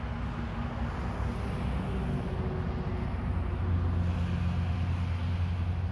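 Steady low motor hum with a rushing noise over it, its lowest tone growing stronger about three and a half seconds in.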